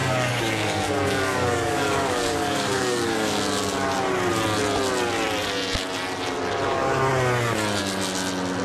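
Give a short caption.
MotoGP race bikes with 1000 cc four-cylinder engines passing at speed one after another. The engine pitch climbs and drops again and again, through the gear changes and as each bike goes by.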